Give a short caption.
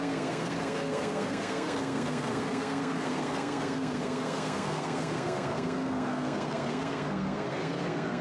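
Several IMCA modified race cars' V8 engines running at once on a dirt oval, their overlapping pitches rising and falling as the cars circle the track.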